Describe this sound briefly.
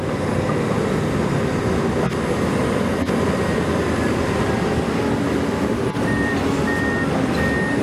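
Komatsu PC800LC hydraulic excavator's diesel engine and hydraulics working hard as it digs soil, swings and dumps into a dump truck, the engine pitch shifting with the load.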